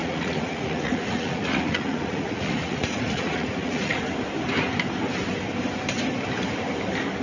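HL QSZ380 automatic three-sided book trimmer running: a steady mechanical clatter with repeated sharp clacks from its feed and clamping mechanism as book blocks move through.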